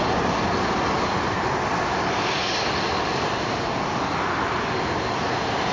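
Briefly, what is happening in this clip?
Steady jet airliner engine noise: an even hiss with a faint high turbine whine, holding level throughout with no breaks.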